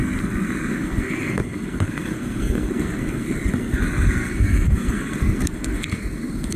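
Steady low background rumble with a few sharp clicks, two of them about one and a half seconds in and a quick cluster of four around six to seven seconds.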